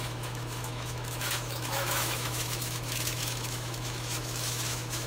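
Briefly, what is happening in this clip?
A steady low hum under faint, intermittent rustling and crinkling.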